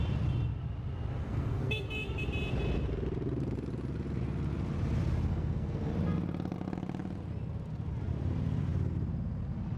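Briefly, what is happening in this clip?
A parade of motorcycles riding past one after another, engines running loud and continuous, swelling and fading as each machine goes by. Horns toot several times.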